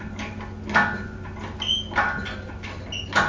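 Metal clanks from an engine hoist and its chains as the hanging engine is raised: three knocks about a second apart, each with a short metallic ring.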